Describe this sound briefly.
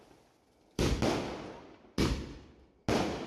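Firecrackers going off.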